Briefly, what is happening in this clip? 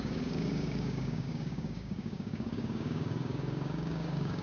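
Motorcycle engine running close by, a loud low rumble with an even pulse.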